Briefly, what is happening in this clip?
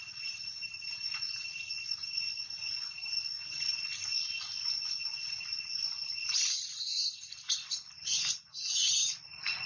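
Steady, high-pitched drone of insects in the surrounding trees, made of several shrill tones at once.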